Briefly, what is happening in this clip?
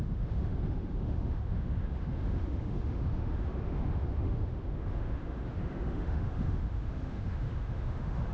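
Wind buffeting the microphone: a steady, heavy low rumble.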